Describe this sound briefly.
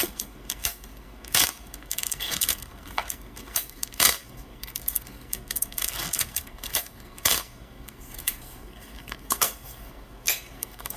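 Mechanism of a 1971 Canon FTb film SLR being worked by hand.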